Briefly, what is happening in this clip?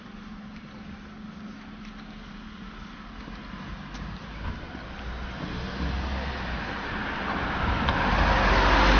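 A car approaching along the street and passing close by.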